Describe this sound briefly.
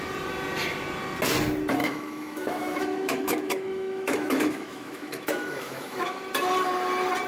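Rice cake puffing machine running through its press cycle.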